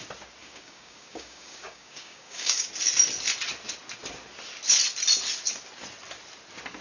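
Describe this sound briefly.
Someone moving about a small room.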